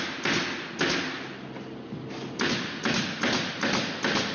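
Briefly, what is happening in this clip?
Pneumatic nailer firing repeatedly into melamine-faced particleboard.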